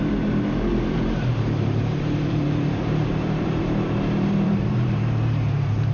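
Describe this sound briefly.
Suzuki GSX-S125's single-cylinder four-stroke engine running under way, its note rising and falling with the throttle, over steady wind and road noise.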